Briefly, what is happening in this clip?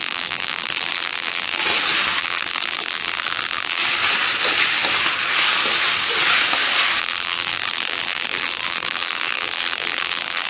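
Steady sizzling hiss from chicken pieces cooking in a clay pot on a gas stove.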